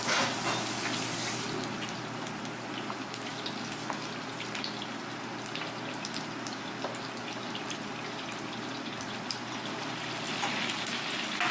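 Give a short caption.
Floured pieces of crocodile fish deep-frying in hot oil.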